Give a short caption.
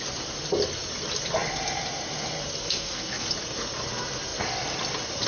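Kitchen tap running steadily into the sink over a beet-cured salmon fillet being rinsed by hand, with small splashes now and then as the water washes off the salt and sugar cure.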